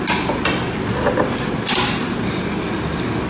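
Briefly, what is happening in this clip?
Scattered light clinks and knocks of a glass jar and plates being handled on a countertop.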